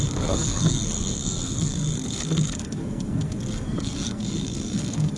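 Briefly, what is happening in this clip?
Steady water and wind noise around a kayak.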